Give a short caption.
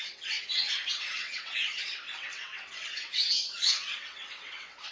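A flock of budgerigars chattering and squawking without a break, with many short chirps and warbles overlapping one another.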